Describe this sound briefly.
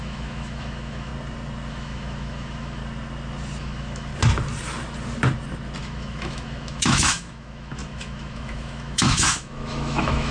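Pneumatic brad nailer firing single shots into cedar and wood cabinet parts, about nine sharp cracks at irregular intervals.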